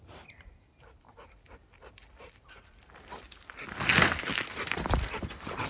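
A blue Staffy panting, with footsteps crunching over gravel and dry sticks. Faint scattered rustles come first; the crunching gets much louder about four seconds in.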